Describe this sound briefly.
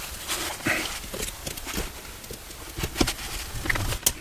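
A steel circlip and circlip pliers clicking and scraping against a starter-clutch freewheel gear as the circlip is worked into its groove. Scattered light metallic clicks.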